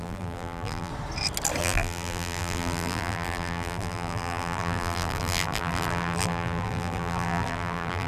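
A few light metallic clicks and taps as a diesel fuel injector is worked down into its bore in the cylinder head, over a steady low background hum.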